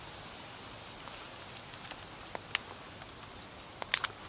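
A few short, sharp clicks over a steady faint hiss: two about halfway through, then a louder quick cluster of three near the end.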